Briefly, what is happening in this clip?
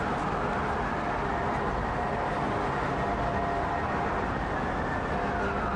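Emergency vehicle siren wailing, slowly rising and falling in pitch over steady street traffic noise.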